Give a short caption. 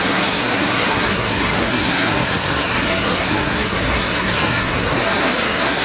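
Steady rush of falling water.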